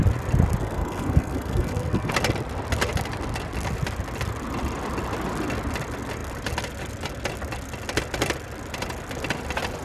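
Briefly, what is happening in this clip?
Rolling noise from riding along a pavement: a steady rush of wind and tyres, with rattles and knocks from the camera-carrying vehicle as it goes over bumps and paving joints, several of them sharp and loud.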